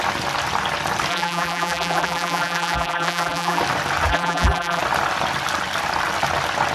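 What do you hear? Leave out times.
Battered fish deep-frying in hot oil in a saucepan: a steady bubbling sizzle.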